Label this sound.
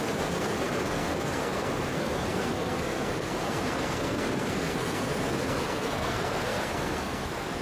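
waves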